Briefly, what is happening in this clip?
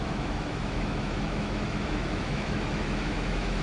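Metro-North EMD GP35R diesel locomotive running as it rolls slowly past.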